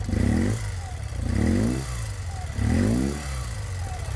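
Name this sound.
motorcycle engine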